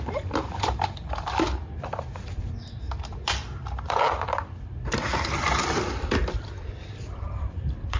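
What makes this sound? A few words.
spin mop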